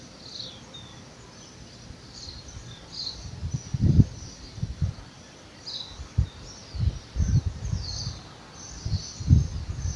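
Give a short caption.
Small birds chirping again and again.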